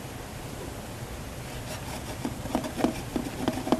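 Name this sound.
thermometer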